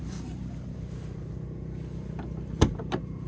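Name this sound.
car door latch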